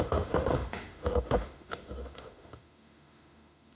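Handling noise: a quick run of sharp knocks and taps over the first second and a half, a few softer ones around two seconds in, then quiet.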